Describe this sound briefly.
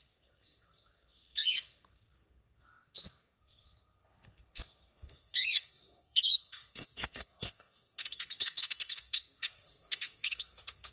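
Sunbird (kolibri ninja) singing vigorously.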